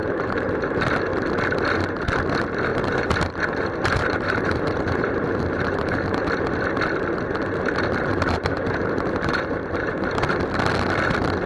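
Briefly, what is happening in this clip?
Steady rumble of wind and road vibration picked up by a camera mounted on a moving bicycle's handlebars, with frequent small knocks and rattles from bumps in the road surface.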